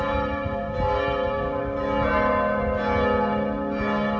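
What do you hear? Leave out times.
Church bells ringing a continuous peal, strokes following one another steadily with their ringing tones overlapping.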